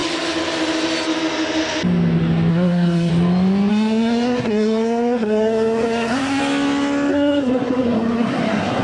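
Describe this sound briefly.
Several racing superbike engines accelerating hard. Their pitch climbs again and again and drops back at each upshift as the bikes go past. The sound jumps abruptly a few times.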